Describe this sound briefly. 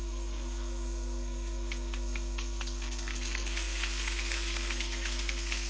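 Steady electrical mains hum.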